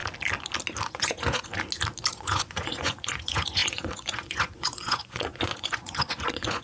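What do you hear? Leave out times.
Close-miked chewing of raw roughscale sole sashimi: a person biting and crunching firm raw fish.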